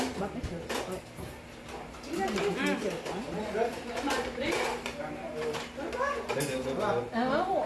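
Serving utensils and cutlery clinking against plates and serving trays, in short scattered clicks among people's voices.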